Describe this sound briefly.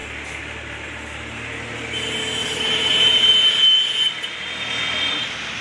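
A motor vehicle passing.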